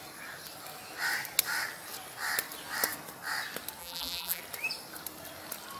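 A crow cawing about five times in quick succession, with a short chirp from another bird and a few light clicks.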